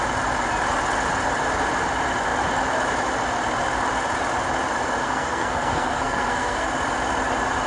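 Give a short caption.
Diesel multiple unit's engine running with a steady drone as the railcar set pulls slowly in along the platform.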